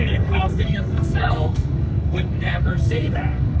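Steady low rumble of a bus's engine and road noise inside the cabin, under people's voices arguing.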